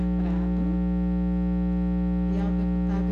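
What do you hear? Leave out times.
Loud, steady electrical mains hum with a stack of overtones in the microphone sound system.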